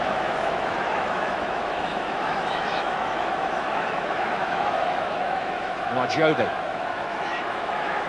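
Steady noise of a large football stadium crowd. A commentator's voice cuts in briefly about two-thirds of the way through.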